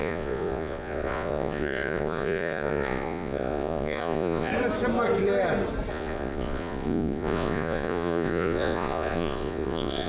(binaural) standing near a bar where Monte toboggan sled drivers hang out while waiting for customers or taking a break. a bit later into the recording moving towards the place where the ride starts. a few tourist decide to take a ride.